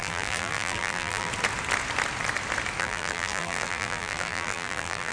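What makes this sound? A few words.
audience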